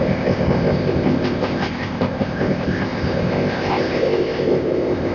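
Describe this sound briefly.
Container wagons of a long intermodal freight train rolling past, a loud steady rumble of steel wheels on the rails with a couple of sharp clanks along the way.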